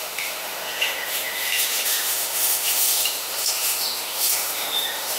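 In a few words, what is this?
bird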